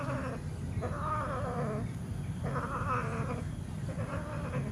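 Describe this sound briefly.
Domestic cats mating, with a cat caterwauling again and again.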